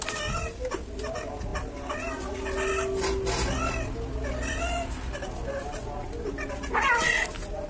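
Domestic cats mating: a string of short, wavering yowls and meows, with a louder cry near the end.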